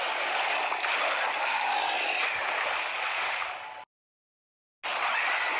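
Film sound of rushing surf and heavy splashing water, a dense, loud wash of noise. The sound cuts out completely for about a second past the middle, then comes back.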